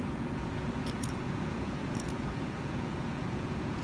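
Steady low mechanical hum of a running machine in the room, with two faint light ticks about one and two seconds in.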